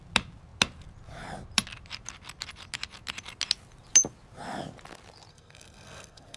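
Stones struck together in flint knapping: sharp clicks and taps, a few loud strikes among a rapid run of lighter ticks between about one and a half and three and a half seconds in.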